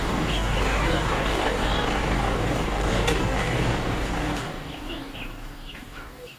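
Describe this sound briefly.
A car engine runs steadily with a low rumble.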